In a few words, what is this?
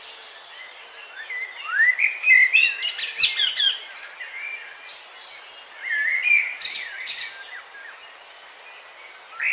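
bird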